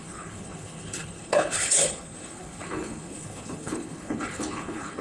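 A utensil knocks sharply twice against a kadai about one and a half seconds in. Then a plastic slotted spatula stirs thick, syrupy semiya kesari around the pan in repeated soft strokes, working in freshly added ghee.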